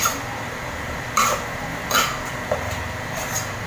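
Eating sounds: a handful of short clicks and smacks, the two loudest about one and two seconds in, with a few fainter ticks after, over faint room hiss.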